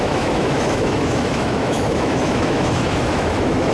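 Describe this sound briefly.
Freight train of enclosed autorack cars rolling past: a steady rumble and rattle of steel wheels on rail.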